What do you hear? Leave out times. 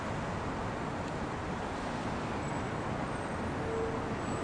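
Subway train rolling slowly through a rail yard: a steady low rumble.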